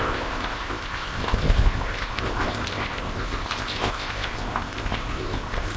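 Wind rumbling on the microphone over the steady wash of sea water at the shore, with small scattered clicks.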